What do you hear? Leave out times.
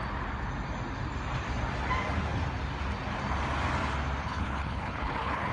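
Steady street traffic.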